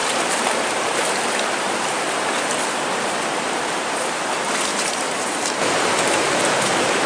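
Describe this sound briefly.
Steady rushing of a fast-flowing creek's water, a loud, even noise that holds throughout.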